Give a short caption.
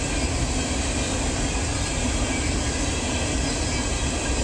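Coal train's open-top hopper cars rolling past at steady speed: a continuous, even rumble of steel wheels on the rails.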